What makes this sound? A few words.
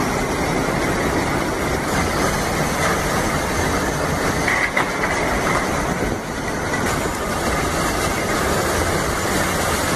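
rain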